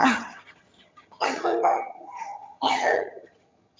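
A dog barking several times in short, rough bursts.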